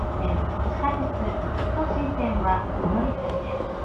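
JR Yamanote Line electric commuter train running, heard from inside near the driver's cab: a steady low rumble with a constant whine over it.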